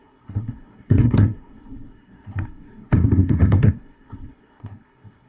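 Computer keyboard typing in short bursts of quick keystrokes. The loudest runs come about half a second in and just past two and a half seconds in.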